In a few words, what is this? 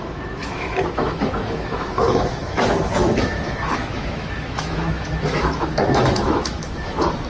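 concrete pour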